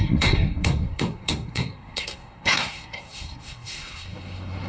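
Sharp clicks and knocks of trampoline hardware being handled and fitted, about four a second for the first two seconds, with one longer scrape a little past the middle. A steady low hum comes in near the end.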